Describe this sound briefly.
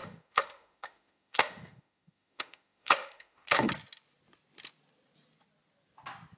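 Hammer tapping a screwdriver against the plastic knockout plug inside a Waste King garbage disposal's dishwasher inlet, to break the plug out.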